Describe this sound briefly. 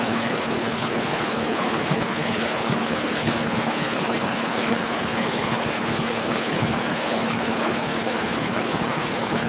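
Beechcraft Bonanza A36's six-cylinder piston engine and propeller running steadily, heard from inside the cabin as a loud, even noise with a steady low hum.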